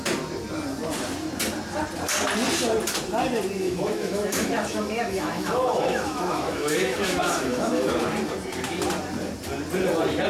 Essen-Karnap, Deutschland - Bürgerhaus
Bürgerhaus, Karnaper Str. 126, 45329 Essen